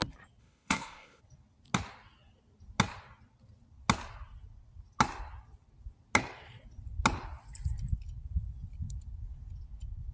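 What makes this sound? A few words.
hydraulic jack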